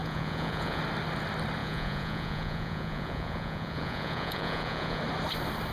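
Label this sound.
waves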